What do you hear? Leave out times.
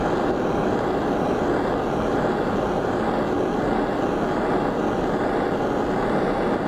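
Butane torch flame hissing steadily as it heats a silver ring and paste solder until the solder flows.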